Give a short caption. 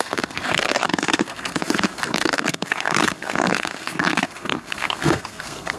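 Goats nibbling and mouthing right at the microphone.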